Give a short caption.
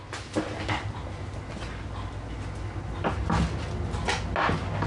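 Hands freeing proofed pizza dough balls from a floured metal baking tray: a scatter of short knocks and scrapes against the tray.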